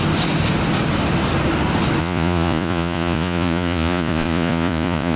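Steady engine and road-traffic rumble with a low engine drone; a second low engine tone joins about two-thirds of the way through.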